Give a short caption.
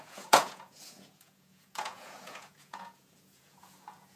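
An Airedale terrier nosing and pawing at a hard plastic treat-puzzle board: scattered clacks and knocks of the plastic.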